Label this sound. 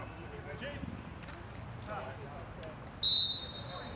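whistle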